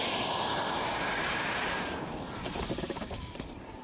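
King Tech K-80 model jet turbine running as an RC jet taxis on its wheels: a steady rushing hiss with a thin whine. About halfway through it fades, with a few crackles, and near the end a high whine falls in pitch.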